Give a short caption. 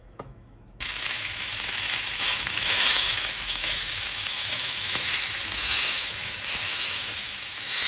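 Food frying in a pan.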